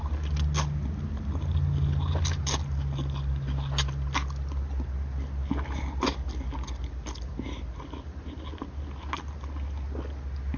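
A person slurping and chewing instant cup noodles close to the microphone, with short sharp mouth smacks and clicks every second or so, over a steady low hum.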